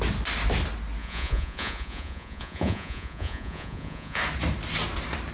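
Irregular sharp slaps of hands and forearms meeting and striking during Wing Chun chi sao (sticky hands) practice, with the loudest slap about four seconds in.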